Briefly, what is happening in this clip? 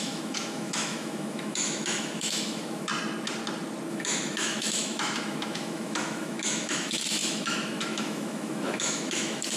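Hand ratchet and torque wrench clicking in short runs of quick clicks as the flywheel housing bolts on a Detroit 3-53T are torqued down.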